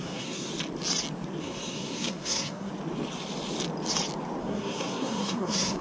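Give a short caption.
Fly line being stripped in by hand through the rod guides.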